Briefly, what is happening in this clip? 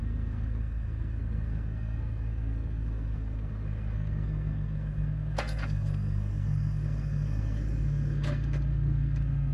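Takeuchi TB016 mini excavator's diesel engine running steadily while the boom and bucket are worked hydraulically, its note shifting a few times as the load changes. About five sharp metallic clinks come from the digging linkage.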